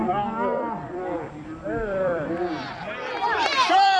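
Several voices shouting over one another during a rugby ruck. Some calls are long and drawn out, and the loudest shouts come near the end.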